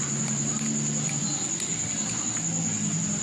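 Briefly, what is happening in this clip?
Square-1 puzzle's plastic layers being turned and sliced by hand: irregular light clicks and clacks, over a steady high-pitched whine.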